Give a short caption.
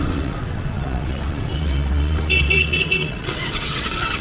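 Town street ambience.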